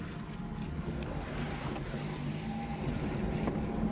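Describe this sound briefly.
A 4x4's engine and drivetrain drone heard from inside the cab while driving a muddy forest track, with two bursts of tyre splashing and rattling through wet ruts.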